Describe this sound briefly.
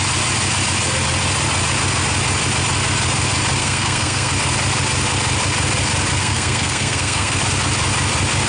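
Large band saw running steadily while resawing albasia (sengon) timber into boards. A constant machine hum runs under the hiss of the blade cutting the wood.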